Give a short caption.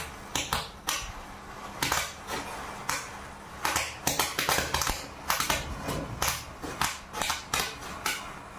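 Matchstick heads flaring and crackling as fire runs along a chain of matches, with many sharp pops.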